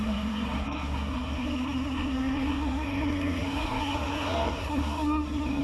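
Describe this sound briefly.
BMW S1000RR inline-four engine at speed on a track, heard from on the bike: it climbs in pitch, eases off through a corner.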